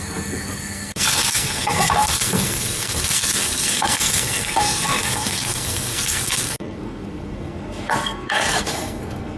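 Diced pancetta sizzling in an aluminium frying pan while a wooden spoon stirs it, with a few knocks of the spoon against the pan. The sizzling starts about a second in and stops abruptly about two-thirds of the way through, followed by two sharp knocks.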